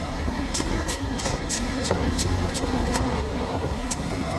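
Irregular light metallic clicks and scraping as the threaded retaining ring is turned by hand onto the repaired outlet thread of a cast-iron meat grinder body, over a steady low hum.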